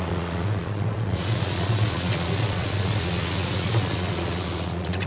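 A steady hiss of a spray or air jet starting near one and a half seconds in, lasting about three and a half seconds and cutting off suddenly, over a steady low hum. A couple of light clicks follow just after it stops.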